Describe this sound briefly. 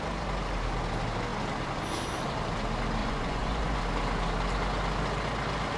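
Classic Scania trucks' diesel engines running as the trucks move slowly past.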